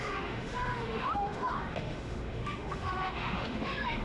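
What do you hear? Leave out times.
Young girls' voices calling and chattering at a distance, unclear and overlapping.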